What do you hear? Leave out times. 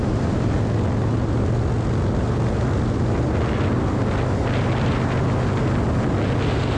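Harley-Davidson Roadster's 1202cc V-twin engine running steadily at road speed, with wind rushing over the microphone.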